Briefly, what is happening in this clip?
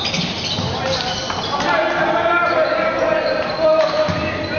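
Live basketball game in a large, mostly empty indoor hall: the ball bounces on the hardwood floor while players and coaches shout and call out. The voices and bounces go on almost without a break.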